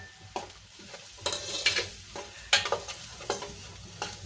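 A spoon stirring and scraping chopped onions and ground spices around a stainless steel kadai as they fry in oil, in five or six uneven strokes. A sharp metal clink right at the start as the steel spice plate knocks the pan's rim.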